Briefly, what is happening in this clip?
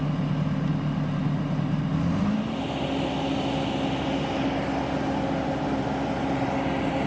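A boat travel lift's engine running steadily while its warning beeper sounds an even, repeating beep, as the lift moves a sailboat hanging in its slings.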